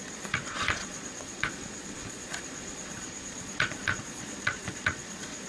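Light clicks and taps of hard plastic toy parts being handled, a scattering of sharp single clicks with a quick cluster of four about three and a half seconds in, over a faint steady hiss.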